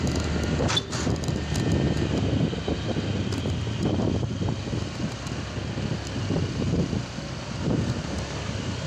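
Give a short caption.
Motorcycle ridden along a road: the engine runs steadily.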